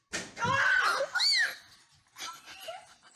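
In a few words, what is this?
girls screaming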